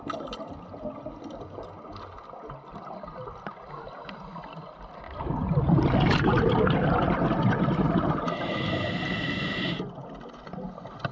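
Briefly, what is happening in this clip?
Scuba diver breathing underwater through a regulator.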